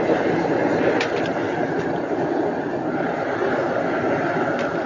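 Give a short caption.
Homemade waste-motor-oil furnace running, a loud steady rush of burner flame and blown air.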